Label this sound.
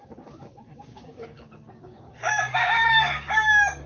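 rooster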